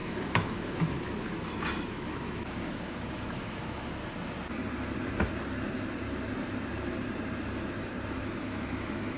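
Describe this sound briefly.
A serving utensil clinking and tapping against the pan and a ceramic plate as braised tofu pieces are dished out.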